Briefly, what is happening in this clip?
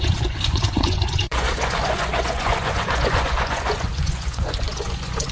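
Clothes hand-washed in a plastic basin of soapy water: water trickling and splashing, with the wet rubbing and squeezing of fabric.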